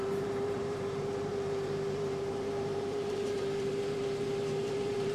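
Kubota tractor running a front-mounted snowblower while clearing snow, heard from inside the cab: a steady engine and machine drone with a constant whine held at one pitch throughout.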